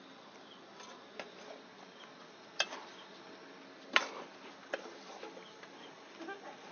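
Metal spatula stirring chicken masala in a steel kadhai, knocking against the pan in a few sharp clinks, the loudest about three and a half seconds in.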